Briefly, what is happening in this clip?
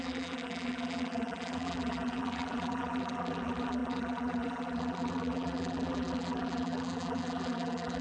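Hubsan H109S X4 Pro quadcopter's motors and propellers, heard up close from its own onboard camera, spinning up to a steady buzzing hum as it lifts off.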